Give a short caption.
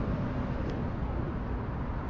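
Steady rumble of road traffic.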